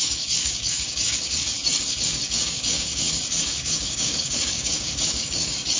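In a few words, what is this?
knife sharpening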